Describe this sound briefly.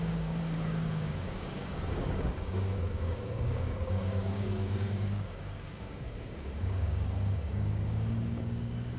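Race truck's turbo-diesel engine heard from inside the cab at racing speed: its pitch climbs and steps down through gear changes.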